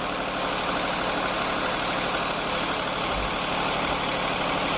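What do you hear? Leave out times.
Wood-Mizer portable bandsaw sawmill running steadily, its engine and band blade sawing a large cherry cant.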